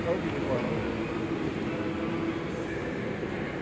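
Steady shopping-mall background noise with a constant low hum and faint voices in the distance.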